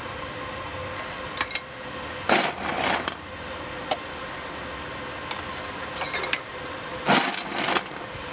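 Coal being fired into the small firebox of a 7¼-inch gauge model steam locomotive: a shovel scrapes and coal clatters in two rounds, about two and seven seconds in, with a few lighter clinks between. Under it runs the steady hiss and hum of the blower drawing the fire while the boiler raises steam.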